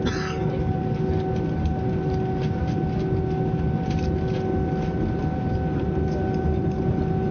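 Airbus A321 cabin noise while taxiing, heard from a seat over the wing: the jet engines at idle give a steady whine over a low rumble, with light clicks and rattles throughout.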